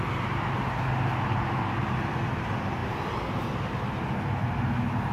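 Steady road traffic noise, vehicles running past with a low engine hum underneath.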